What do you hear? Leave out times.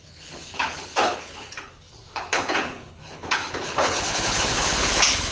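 1914 White five-ton truck engine being started by hand crank.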